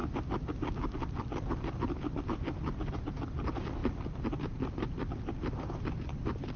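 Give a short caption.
Guinea pigs chewing: a faint, fast, steady clicking crunch of small teeth that keeps going without a break.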